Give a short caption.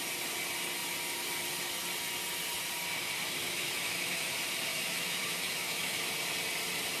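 Band sawmill blade cutting lengthwise through a waru (sea hibiscus) log: a steady, high-pitched rasp of the blade in the wood, with the mill running under load, unbroken throughout.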